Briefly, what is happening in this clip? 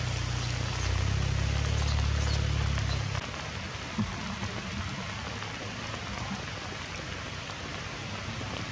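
Steady rain falling on forest leaves, an even hiss with scattered drop ticks.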